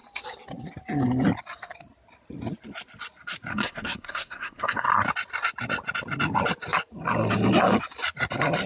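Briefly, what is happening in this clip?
English bulldog panting in short, rapid breaths while nosing and mouthing at a branch.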